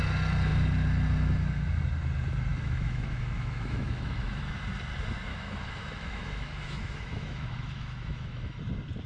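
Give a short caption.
Krosh all-terrain vehicle with a 30 hp Lanchin engine driving across thin ice.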